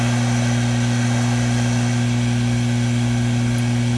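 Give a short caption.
Hot air rework station running.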